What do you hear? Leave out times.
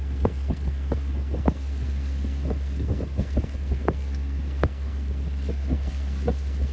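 Sailboat under way in chop: wind buffeting the microphone and water rushing and slapping along the hull and the towed dinghy, over a steady low hum.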